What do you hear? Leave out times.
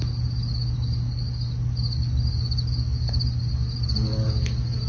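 Crickets chirring faintly in the background: a steady, rapidly pulsing high trill, over a low steady hum.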